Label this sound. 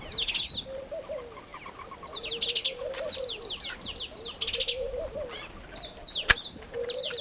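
birds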